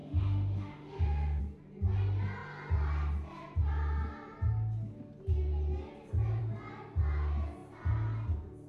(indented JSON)
{
  "title": "neoscenes: When yer 64, Brunswick School performance",
  "date": "2010-12-02 18:44:00",
  "latitude": "-39.84",
  "longitude": "175.03",
  "altitude": "136",
  "timezone": "Pacific/Auckland"
}